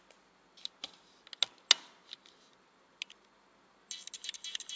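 Handling noise from a handheld GPS unit and its plastic packaging on a table: a few sharp separate clicks and taps, the loudest just under two seconds in, then a dense crackling rustle about four seconds in that lasts over a second.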